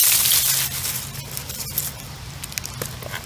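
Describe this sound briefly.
Dry leaf litter crunching and rustling.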